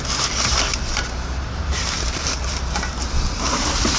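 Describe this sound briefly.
Rustling and shuffling of plastic bags, a cushion and loose items being moved about in a car boot, in several short bursts, over a low steady hum.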